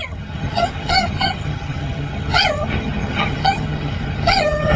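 A small dog giving a string of short, high-pitched whining cries, each dropping in pitch, about seven in all; the last, near the end, is drawn out and slides down.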